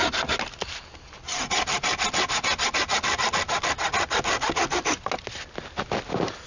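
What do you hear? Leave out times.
Hand pruning saw cutting through a wooden branch in fast, rhythmic back-and-forth strokes.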